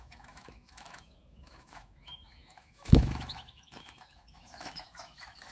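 A sudden flutter of wings about halfway through as a European goldfinch is let go from a hand and flies off. Faint short bird chirps come before and after it.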